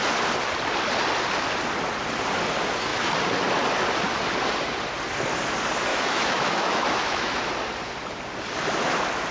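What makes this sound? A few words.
ocean waves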